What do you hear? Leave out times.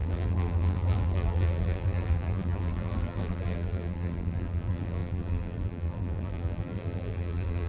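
Freight cars of a long manifest train rolling past: a steady rumble of steel wheels on rail, with clicking from the wheels over the track.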